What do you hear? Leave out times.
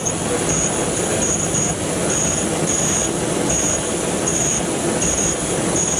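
Brass blowtorch burning hydrocarbon (Class A3) refrigerant gas fed from its cylinder: a steady hiss of the burning gas jet. It has lit at once, showing how readily the refrigerant ignites.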